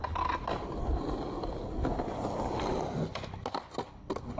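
Skateboard wheels rolling on rough concrete, then a quick run of sharp clacks from about three and a half seconds in as the board pops and strikes a log obstacle.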